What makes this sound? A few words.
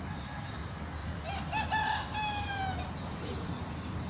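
rooster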